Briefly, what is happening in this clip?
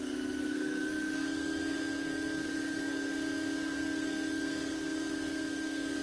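Electric motor and rotors of a radio-controlled Pave Hawk scale helicopter spooling up on the ground.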